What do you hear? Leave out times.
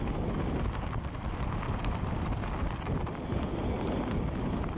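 Wind buffeting a skydiver's camera microphone during descent under an open parachute canopy: a loud, steady rush full of small crackles.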